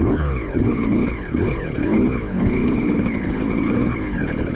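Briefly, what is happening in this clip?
Yamaha YZ125 two-stroke single-cylinder dirt bike engine revving up and down without pause as it is ridden over rough, rocky ground.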